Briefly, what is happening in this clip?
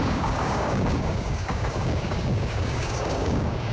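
Loud wind buffeting the microphone over the steady running rumble of a passenger train moving on the rails.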